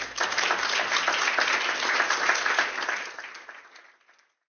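Audience applauding, a dense patter of many hands clapping that starts just after the lecture's last words and fades away about four seconds in.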